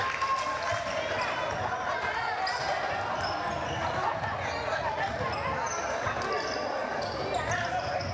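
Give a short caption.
A basketball dribbling and bouncing on a hardwood gym floor during live play, with many short, high squeaks from sneakers on the court and the echo of a large gym.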